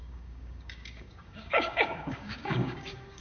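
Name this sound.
dog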